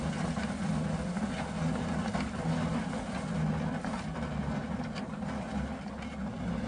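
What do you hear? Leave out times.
Treadle-driven rice thresher: its wire-toothed drum whirs up to speed as it is pedalled.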